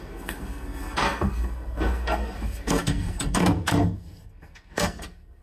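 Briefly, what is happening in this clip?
A train washroom door in a Superliner sleeper car being opened and shut, giving several sharp clacks of the door and its latch.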